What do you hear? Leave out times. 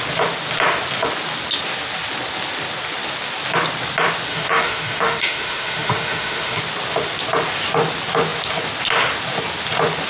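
Kitchen knife slicing garlic on a plastic cutting board.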